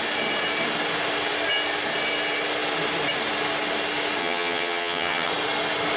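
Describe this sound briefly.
High-speed router spindle of a CNC door lock-hole machine running with a steady high hiss and whine.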